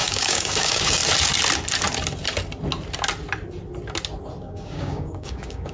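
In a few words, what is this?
baking paper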